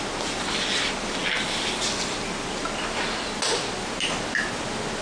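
Soft rustling of hand on paper, then three sharp clicks within about a second, the first loudest and the last with a brief glassy ring: a dip pen's metal nib and holder knocking against a small glass jar of white gouache as the pen is dipped for ink.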